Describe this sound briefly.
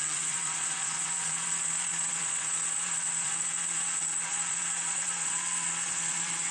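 Electric countertop blender running steadily at one speed, its motor humming evenly as it blends a jug of juice.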